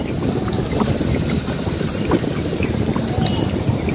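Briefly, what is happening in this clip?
River water lapping and trickling around a large lift net as it is hauled up by its rope, with a few faint small knocks.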